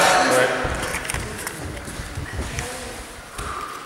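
Men's voices echoing in a large gym hall: a loud call at the start, then quieter talk, with a few light knocks.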